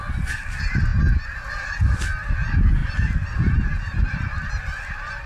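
A large flock of geese flying overhead, many birds honking at once in a continuous chorus of overlapping calls. The season's migration is under way. Irregular low rumbling on the microphone runs beneath the honking.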